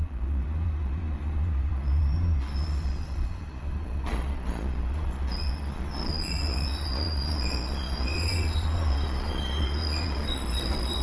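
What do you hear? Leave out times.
MTA subway track inspection car running into an underground station: a low rail rumble throughout.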